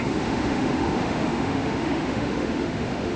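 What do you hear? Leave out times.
Steady surf noise from breaking waves, with wind rumbling on the microphone.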